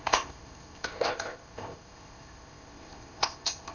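Small hard-plastic clicks and taps as hands handle a toy drone's folding arm and snap-on propeller guard: one click about a third of a second in, a short run of clicks and rustling around a second in, and two sharp clicks near the end.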